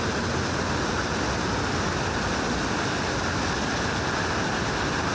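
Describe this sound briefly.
Steady rushing of river water pouring over a weir, an even hiss with no breaks or single splashes standing out.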